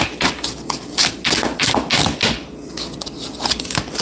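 A tarot deck being shuffled by hand: a quick, irregular run of card snaps and flicks that thins out about halfway through, with a few more flicks near the end.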